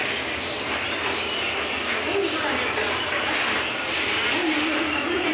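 Indistinct, distant voices over a steady background hiss.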